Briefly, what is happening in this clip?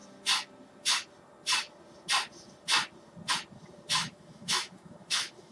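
Kapalbhati breathing.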